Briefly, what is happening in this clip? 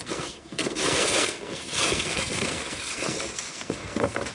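A plastic snow shovel scraping and pushing through snow.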